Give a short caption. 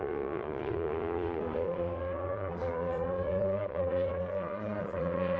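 Historic Honda V12 Formula One car running on the circuit: one steady engine note that climbs slowly in pitch, with a few small dips along the way.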